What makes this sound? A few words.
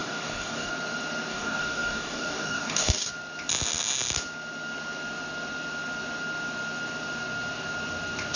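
MIG welder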